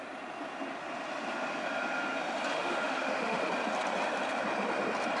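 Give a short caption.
Alstom Citadis tram running past: a steady rolling noise of steel wheels on rails with a faint high whine.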